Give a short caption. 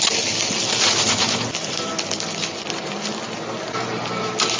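Beaten egg hitting a hot iron tawa.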